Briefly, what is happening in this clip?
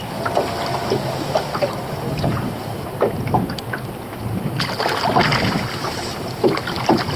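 Choppy, wind-driven water slapping against a small boat's hull in irregular knocks, over a steady rush of wind.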